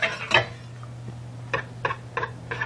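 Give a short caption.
A wire whisk beating flour into runny cake batter in a plastic bowl.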